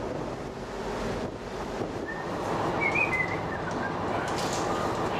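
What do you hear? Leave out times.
Ferry's engines rumbling steadily.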